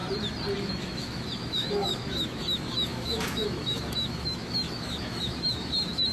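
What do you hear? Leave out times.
A crowd of newly hatched Blue Swedish ducklings peeping nonstop, many rapid high peeps overlapping, over a steady low hum.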